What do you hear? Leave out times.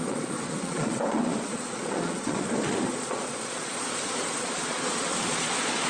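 Pool balls clacking on a coin-operated pool table.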